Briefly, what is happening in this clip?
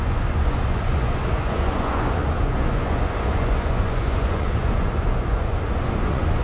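Car on the move: a steady rumble of engine, tyres and road noise, with a few brief faint swells.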